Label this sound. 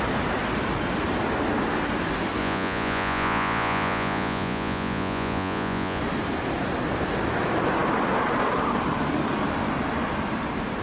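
road traffic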